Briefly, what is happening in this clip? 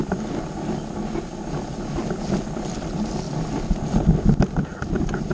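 Mountain bike rolling over a rough dirt trail: a steady rumble of tyres on dirt with frequent small rattles and knocks from the bike, and some wind on the microphone.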